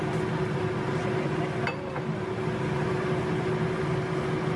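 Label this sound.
machine hum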